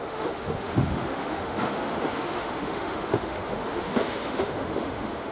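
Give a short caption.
Sea waves washing steadily, with wind on the microphone causing repeated short low buffets.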